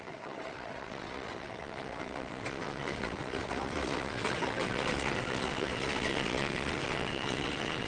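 NYC subway R160A-1 train running on elevated track, its wheels clattering over the rails. The rumble grows steadily louder as the train approaches and pulls alongside, and a faint high whine comes in near the end.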